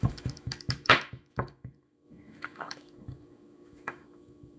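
Light handling noises of a butter knife and a lump of slime on a wooden table: a quick cluster of knocks, clicks and a soft squish in the first two seconds, then a few faint taps.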